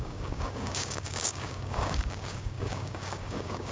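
Footsteps and light rustling in a quiet church over a steady low hum, with two short, sharp, hissy sounds about a second in.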